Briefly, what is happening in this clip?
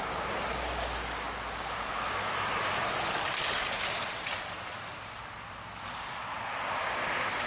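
Traffic passing on a wet road, its tyre hiss swelling and fading several times over the steady running of a wheeled excavator's diesel.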